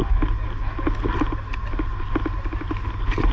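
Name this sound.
cable handling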